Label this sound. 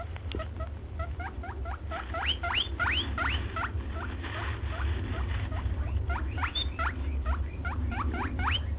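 small animal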